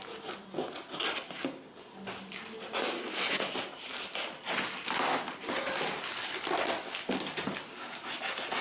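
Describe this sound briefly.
Cardboard box being cut open with a kitchen knife: irregular scraping and slicing through packing tape and cardboard, with the flaps rustling and knocking as they are pulled open.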